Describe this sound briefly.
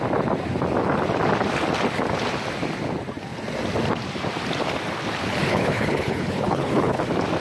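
Small sea waves breaking and washing in the shallows, with wind buffeting the microphone.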